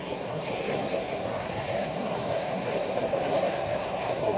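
MTR Kwun Tong line C-train, a CRRC Changchun-built metro train, running and gathering speed, heard from inside the car: a steady rumble of wheels and running gear that grows slightly louder as the train leaves the platform and enters the tunnel.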